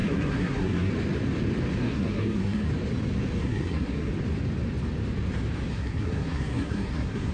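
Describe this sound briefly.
Freight train of boxcars and covered hoppers rolling past close by: a steady loud rumble of steel wheels on rail.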